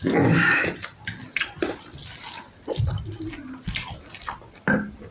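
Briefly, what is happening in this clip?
A person chewing and eating chicken and noodles close to the microphone: irregular wet mouth clicks and chewing.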